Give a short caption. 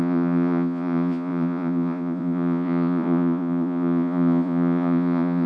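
Tow boat's inboard/outboard motor running steadily at speed, a constant low drone with a fast even pulse, heard as played back through a TV speaker.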